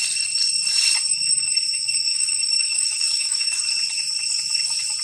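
Cicadas buzzing in a steady, high-pitched drone that does not let up.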